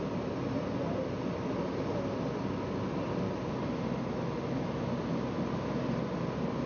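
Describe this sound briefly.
Steady mechanical drone of a fire truck's engine running at the scene, unchanging throughout, with a faint steady whine running through it.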